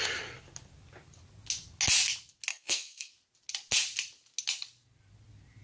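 Ruger GP100 .357 Magnum revolver being dry-fired: the hammer falls with a sharp metallic click about three times, with lighter clicks of the action between them.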